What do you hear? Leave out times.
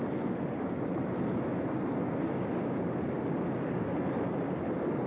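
Steady roar of an erupting lava vent, a flood of lava pouring out and plunging about 100 feet into a crater.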